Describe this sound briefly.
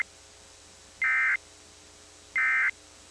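Sage EAS ENDEC 1822 sending an Emergency Alert System Required Monthly Test.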